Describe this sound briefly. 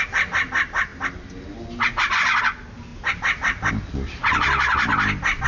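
Javan mynas chattering.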